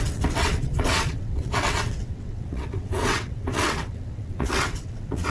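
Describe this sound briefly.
Soft pastel stick stroking across pastel paper.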